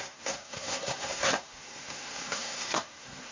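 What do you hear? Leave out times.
Packaging being handled and opened: scattered rustling with sharp crinkles and knocks.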